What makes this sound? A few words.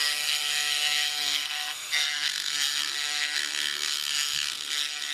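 rotary tool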